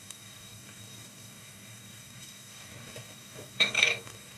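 Chopped shallots and garlic sizzling faintly in hot oil in a frying pan, with a few light taps and a short, loud, ringing clink about four seconds in.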